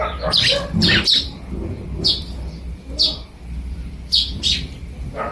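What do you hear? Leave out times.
Eurasian tree sparrows chirping at a seed feeder.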